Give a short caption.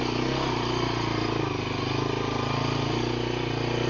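Honda FourTrax ATV engine running on the move, close up, its pitch rising and falling as the throttle is opened and eased off.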